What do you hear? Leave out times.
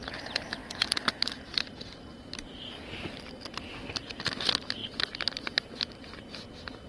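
Plastic zip packet of soft-plastic fishing lures crinkling and crackling as it is handled and opened.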